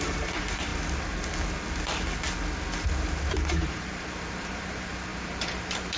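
Dual 1229 record changer's mechanism clicking through its automatic change cycle after the record ends. A low rumble stops about three and a half seconds in, and a few light clicks and clunks come scattered through, the last pair near the end the loudest.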